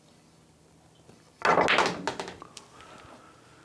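A pool shot: the cue tip strikes the cue ball about one and a half seconds in, followed at once by a sharp ball-on-ball click from a stun shot, then a few softer clicks as the balls roll and settle.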